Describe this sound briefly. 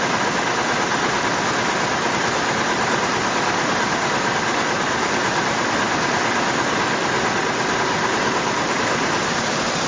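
Weaving looms running together in a weaving mill: a dense, steady mechanical din that holds at the same level throughout.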